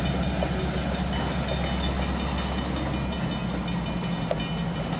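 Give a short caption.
Covered grain hopper cars rolling past at low speed, their wheels clicking over the rails.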